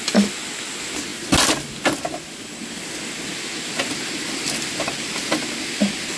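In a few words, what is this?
tool strikes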